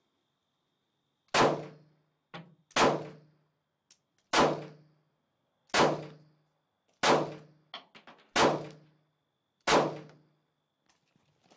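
Smith & Wesson Bodyguard .380 ACP pocket pistol fired seven times in slow, steady succession, one shot every one and a half seconds or so, each with a short ringing tail. A few fainter clicks fall between the shots, and handling noise follows the last one.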